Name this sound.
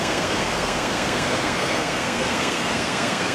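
waterfall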